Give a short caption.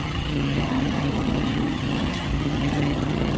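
Enduro dirt bike's engine running hard close up, its revs rising and falling with the throttle.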